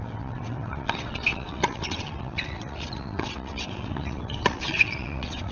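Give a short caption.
Tennis rackets striking the ball in a fast doubles rally, with the ball bouncing on the court.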